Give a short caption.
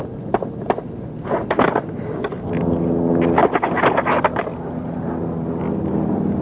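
Skateboard doing freestyle tricks on asphalt: wheels rolling, with the tail and deck clacking against the ground again and again as the board is flipped, stalled and stepped back onto.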